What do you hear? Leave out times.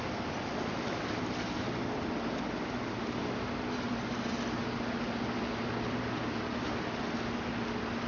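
Distant Boeing CH-47 Chinook twin-rotor helicopter flying, a steady drone with a low hum, heard over general city noise.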